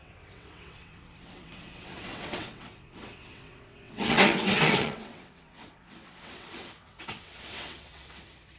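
Handling noise as things are moved on a woven plastic floor mat: one loud scraping rustle lasting about a second, roughly halfway through, with lighter knocks and rustles around it over a low steady hum.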